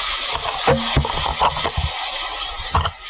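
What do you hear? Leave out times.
Waterfall rushing steadily, with wind buffeting the microphone in low rumbles and a few knocks.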